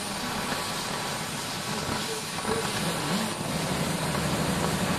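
Oxy-fuel cutting torch blowing a steady hiss as its jet cuts through steel plate.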